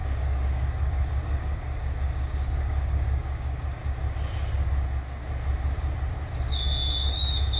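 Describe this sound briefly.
Diesel railcars idling at a station, with a steady low engine rumble.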